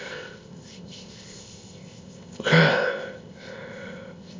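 A person's sudden, loud, breathy vocal exhalation about two and a half seconds in, sharp at the start and falling in pitch, with quieter breaths around it.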